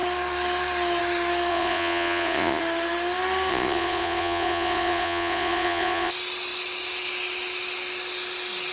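Dust-extracted orbital sander sanding dried body filler on a plastic car bumper: a steady motor whine over the hiss of the abrasive disc on the filler. About six seconds in, the low rumble cuts off abruptly and the sound drops in level, while the whine holds steady.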